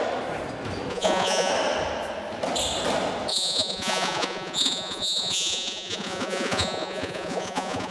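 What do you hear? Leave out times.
Racketball rally on a squash court.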